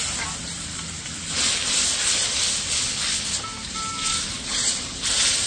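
Cooking over a fire: a hiss like food sizzling in a pan, swelling loudly several times.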